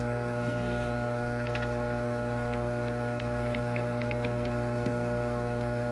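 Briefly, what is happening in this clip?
Steady electrical mains hum.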